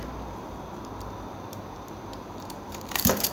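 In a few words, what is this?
multitool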